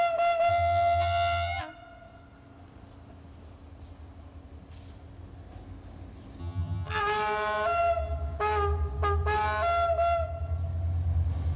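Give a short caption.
Diesel passenger-train locomotive horn.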